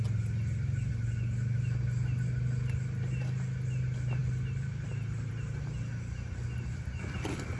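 A steady low mechanical hum, easing off near the end, under insects chirping about three times a second.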